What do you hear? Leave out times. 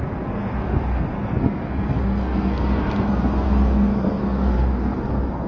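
City street traffic noise from passing cars and taxis.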